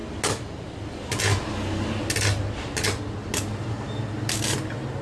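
Stick-welding electrode on a homemade welding machine striking an arc against scrap steel in about seven short sputtering bursts, each a brief spark-throwing contact, with a steady low hum underneath.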